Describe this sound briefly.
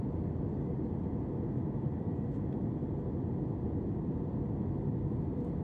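Steady cabin noise inside an Airbus A320 during descent: the low rumble of the engines and the air rushing past the fuselage.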